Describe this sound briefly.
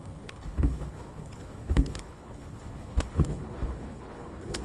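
Embroidery needle punching through cotton fabric stretched tight in a hoop.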